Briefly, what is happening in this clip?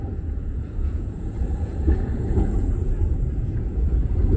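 Street tram running on its rails: a steady low rumble throughout.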